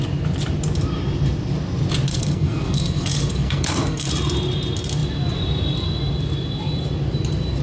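Light clicks and scrapes of a small knife and fingers against a ceramic plate as a green chilli is slit and its seeds are scraped out, with one sharper click about three and a half seconds in, over a steady low hum.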